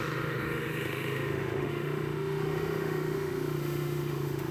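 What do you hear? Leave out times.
Yamaha 50 cc youth dirt bike engine running under throttle.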